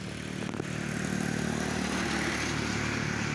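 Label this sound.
vehicle engine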